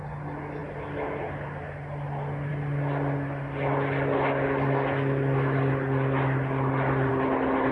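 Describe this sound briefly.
Socata TBM 850 single-engine turboprop (Pratt & Whitney PT6A) climbing out after takeoff: a steady propeller and engine drone with a low hum.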